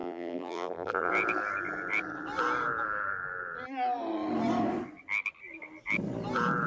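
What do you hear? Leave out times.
Assorted animal calls and roars following one another: held high calls repeated in short spells.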